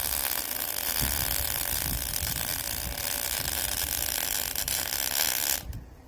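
Electric welding arc crackling and hissing steadily, cutting off suddenly about five and a half seconds in when the arc is broken.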